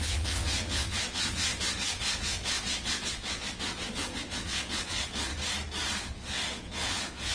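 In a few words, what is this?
scrubbing brush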